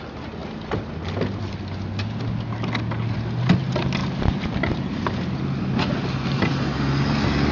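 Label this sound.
roof demolition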